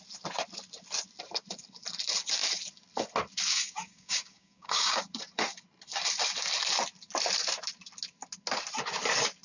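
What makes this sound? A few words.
card pack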